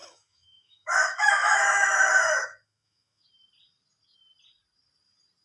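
A rooster crowing once: a single loud call lasting a little under two seconds, starting about half a second in.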